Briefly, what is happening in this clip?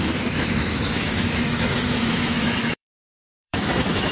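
Freight train of covered hopper cars rolling past close by: steady wheel-on-rail rumble and clatter.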